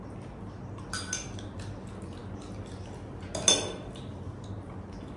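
A few light clinks of eating utensils against a dish, the loudest about three and a half seconds in, over a faint low hum.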